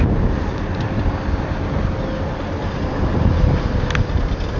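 Freight train's boxcars rolling past on the track in a steady, dense low rumble, with wind buffeting the microphone. A faint steady tone runs under it, and there is one sharp click about three and a half seconds in.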